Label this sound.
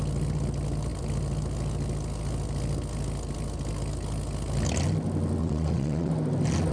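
truck engine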